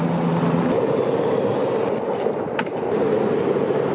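Skateboard wheels rolling steadily over pavement, with a low steady hum in the first second.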